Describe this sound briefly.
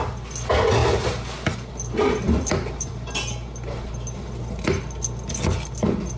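Kitchen knife dicing a red bell pepper on a wooden cutting board.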